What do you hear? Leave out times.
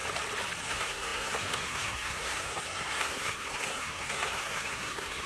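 Steady trickling and splashing of water.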